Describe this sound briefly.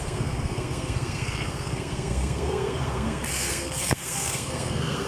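Street traffic.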